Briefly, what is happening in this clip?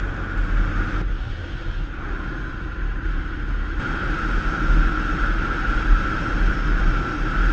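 Motorbike on the move: steady engine drone mixed with wind rush and low wind buffeting on the microphone.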